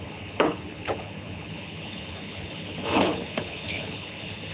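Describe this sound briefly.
Egg-filled bread slice frying gently in ghee in a non-stick frying pan: a faint steady sizzle over a low hum, broken by a few short knocks and rubs.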